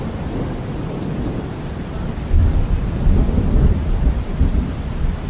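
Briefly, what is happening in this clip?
Steady rain falling, with rolling thunder.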